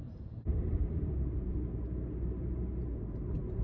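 Steady low rumble of a car being driven, heard from inside the cabin: engine and road noise. It jumps suddenly louder just under a second in and then holds steady.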